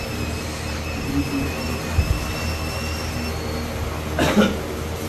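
Steady low room hum, with a faint thud about two and a half seconds in and one short clack of pool balls striking about four and a half seconds in.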